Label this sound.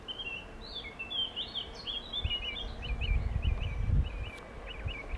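bird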